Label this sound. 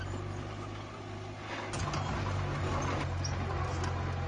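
diesel engine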